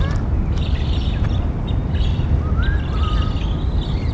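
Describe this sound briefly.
Birds chirping and calling: clusters of short high chirps with a few whistled gliding calls, over a steady low background rumble.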